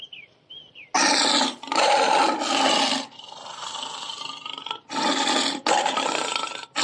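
Big cat roaring and growling: a run of loud roars one after another, starting just under one and a half seconds in after a near-quiet start.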